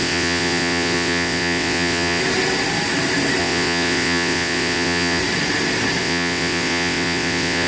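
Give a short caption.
Indian-built band sawmill running steadily as it saws through a padouk log, a continuous hiss with a high steady whine.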